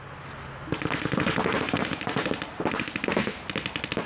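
Paintball markers firing rapid strings of shots, starting about half a second in after a brief lull.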